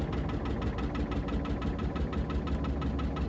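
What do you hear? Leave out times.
Work boat's engine running steadily as the boat moves slowly under tow load.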